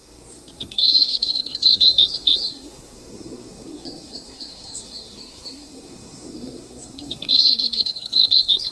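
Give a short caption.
Small songbird singing.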